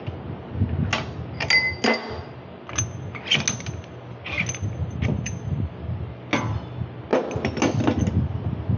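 Metal hand tools and parts clinking and knocking against each other: a dozen or so irregular sharp clinks, a few with a short metallic ring.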